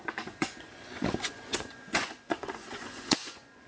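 Camera and tripod being handled and adjusted: a string of irregular sharp clicks and knocks, the loudest a little before the end.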